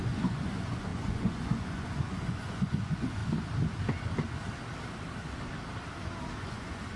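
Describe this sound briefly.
Pakistan Railways passenger train coaches running along the track, heard from an open coach window: a steady wheel-on-rail rumble with irregular clicks and clacks of the wheels over the rails.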